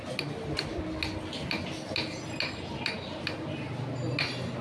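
Sharp, light clicks at an even pace, about two a second, with a short gap near the end, over a faint low hum.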